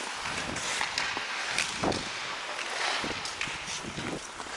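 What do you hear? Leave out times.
Ice hockey skate blades scraping and carving on rink ice, with sharp clacks of sticks and puck coming again and again.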